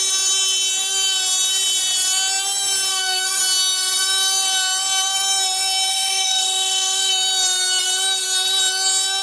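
Milwaukee M18 FUEL cordless compact router running at full speed with a roundover bit, cutting along a board's edge: a loud, steady high whine that holds its pitch.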